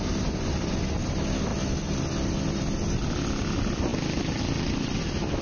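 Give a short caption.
Small motorcycles running as they ride along in a group, with steady road and wind noise; the sound changes abruptly a few times.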